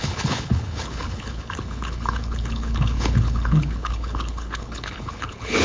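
Jack Russell terriers licking and lapping up A38 soured milk: faint, scattered wet smacking clicks, with a brief louder puff of noise near the end.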